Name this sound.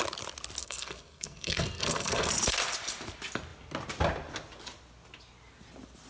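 rustling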